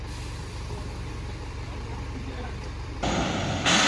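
Diesel truck engine running steadily at low revs. A little under three and a half seconds in, a loud hiss of compressed air from the truck's air brakes cuts in and grows louder near the end.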